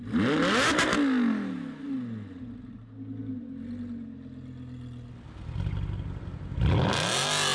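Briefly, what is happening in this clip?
A Lamborghini Huracán's V10 on an Akrapovič exhaust idles.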